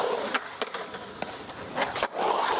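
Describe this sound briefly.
Skateboard wheels rolling and carving through a concrete bowl, the rolling noise swelling and fading as the skater rides up and down the walls, broken by many sharp clacks from the board and trucks.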